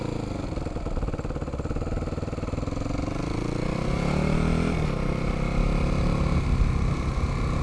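Dirt bike engine heard from the rider's helmet: its pitch falls as the bike slows, climbs again around the middle as it picks up speed, then holds steady at a cruise.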